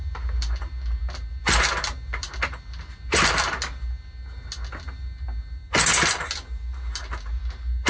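Model aircraft engine being hand-flicked by its propeller. About five short, sharp bursts come roughly every two seconds as the engine kicks over without catching, with faint clicks between them.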